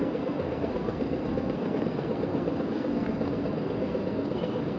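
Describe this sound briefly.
Steady road and traffic noise from a car driving through city streets.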